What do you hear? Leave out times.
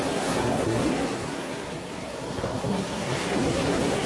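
Ocean surf: waves rushing in, the sound swelling and ebbing in three slow surges.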